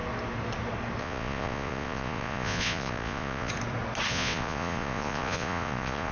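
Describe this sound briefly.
Light, scattered metal clicks and ticks of a hand driver turning and seating a small bolt in a motorcycle steering damper's clamp mount, over a steady low hum.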